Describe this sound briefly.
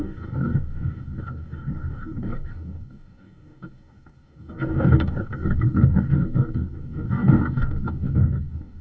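Rushing, rumbling noise of a sailing yacht under way, wind on the microphone and water along the hull.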